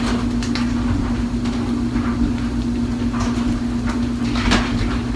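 A steady low electrical hum from a kitchen appliance, with scattered light clicks and taps of things being handled, the loudest about three-quarters of the way through.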